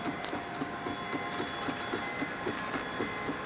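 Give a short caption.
Ultimaker 3D printer printing, its stepper motors whining at steady pitches that change with each move of the print head.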